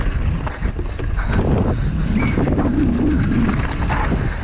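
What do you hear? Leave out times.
Downhill mountain bike riding fast over a rough trail: steady rumble of the tyres with frequent knocks and rattles from the bike, and wind buffeting the microphone.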